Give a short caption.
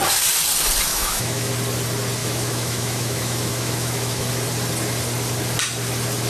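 A bathtub shower turned on at its mixing valve, water running and splashing steadily into the tub.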